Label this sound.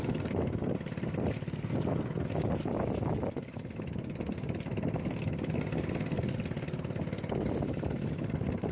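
boat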